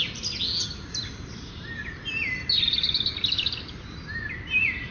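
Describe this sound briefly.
Several songbirds singing and chirping, with bursts of rapid trills, over a low steady background rumble.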